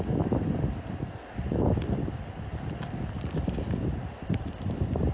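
Irregular low rumble of wind buffeting the microphone, swelling about one and a half seconds in and again near the end. Under it is the soft squelch of thick, jelly-like ramen soup concentrate being squeezed from a pouch into a stainless steel pot.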